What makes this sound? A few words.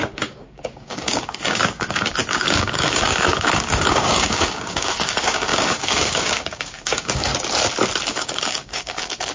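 plastic bag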